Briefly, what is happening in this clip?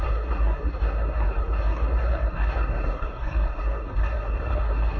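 Wind buffeting a bike-mounted GoPro Hero4's microphone while riding a fixed-gear bicycle, a loud, steady low rumble mixed with road noise.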